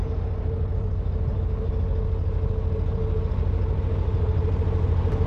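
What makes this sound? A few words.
boat engine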